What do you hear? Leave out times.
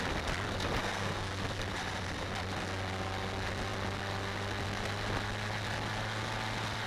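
BMW K1200R Sport's inline-four engine running steadily at low revs.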